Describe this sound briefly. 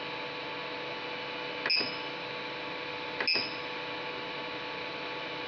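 Short, high beeps from the Creality Ender 3 3D printer's control-panel buzzer, seven of them at uneven intervals, as the menu knob is clicked through the menus. Underneath is a steady hum of the printer's cooling fans.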